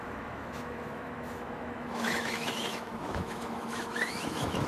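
Fly rod being handled and drawn out of its cloth rod sock. From about halfway in there are squeaky rubbing and scraping sounds and a few light knocks, over a steady low hum.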